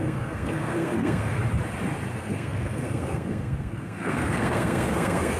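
Small sea waves breaking and washing up a dark sand beach, with a louder surge of surf about four seconds in, and wind on the microphone. A low hum fades out about a second in.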